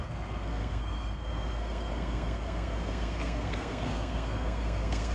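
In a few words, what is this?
diesel train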